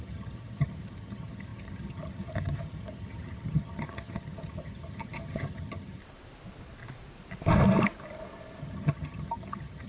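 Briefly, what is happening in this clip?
Underwater sound picked up by a camera moving over a seabed.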